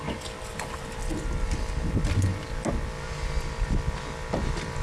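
Wind buffeting the microphone aboard a small fishing skiff, with a few light clicks and knocks and one sharp knock about three seconds in.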